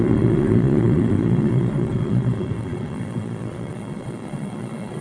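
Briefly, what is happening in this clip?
Road and tyre rumble with engine hum inside an MG ZS cabin. It runs loud and steady.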